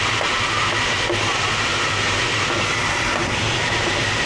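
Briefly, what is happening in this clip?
Steady rush of air streaming over a glider's canopy and fuselage in flight, heard from inside the cockpit.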